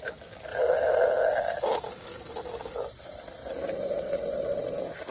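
A stream of squirted water drumming on upturned plastic Tupperware tubs, a steady spattering that comes in stretches of a second or two as the stream moves from one container to the next, loudest about a second in.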